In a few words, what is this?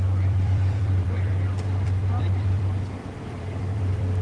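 car engine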